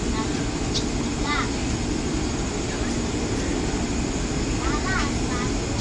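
Steady low hum of a stopped 205-series electric commuter train standing at a signal, with short high chirps twice, about one and a half seconds in and near the end.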